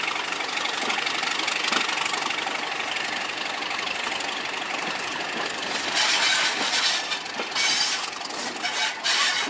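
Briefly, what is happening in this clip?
Class 31 diesel-electric locomotive's English Electric V12 engine running under way, heard from the cab window.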